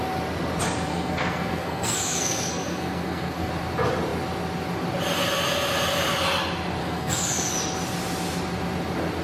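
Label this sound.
factory machinery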